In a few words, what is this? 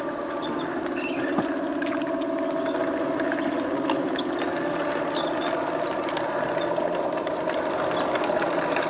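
RC tank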